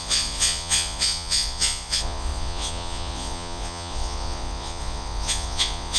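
A tent peg being hammered into gravel ground: two runs of quick, ringing strikes, about four a second. One run is at the start and the other begins about five and a half seconds in, with a pause between them.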